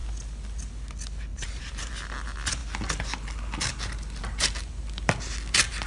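Peel ply and breather cloth being pulled off a cured fiberglass-epoxy laminate: a run of crackling, tearing snaps as the resin-soaked fabric comes away. It is sparse at first, then thicker and louder from about halfway through.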